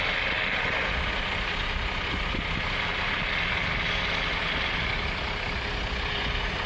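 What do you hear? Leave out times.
Wheel loader's diesel engine running steadily close by.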